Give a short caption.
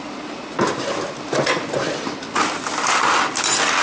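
A white wave paper filter being handled and fitted into a stainless steel Kalita Wave dripper.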